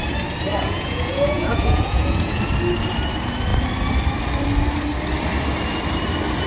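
Alstom Coradia Nordic (X61) electric multiple unit pulling away from the station, its traction motors whining in several tones that rise steadily in pitch as it gathers speed, over a low rumble of wheels on the rails.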